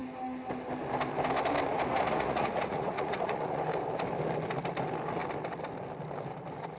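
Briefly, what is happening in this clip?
Dynam Turbo Jet RC plane's electric motor running, heard from inside the cockpit: a steady whine with a strong harmonic drone that the owner blames on imbalance.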